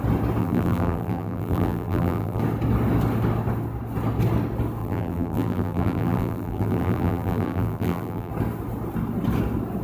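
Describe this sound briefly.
Inside a car cruising at motorway speed: a steady low engine hum over constant tyre and wind noise.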